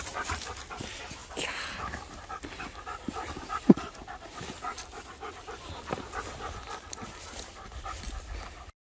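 Dog panting steadily while trotting with a stick in its mouth. One sharp click about four seconds in, and the sound cuts off suddenly near the end.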